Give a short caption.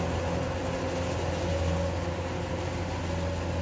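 Kubota DC-105X combine harvester running steadily as it cuts and threshes rice: a deep, even engine drone with a steady higher hum from the machinery.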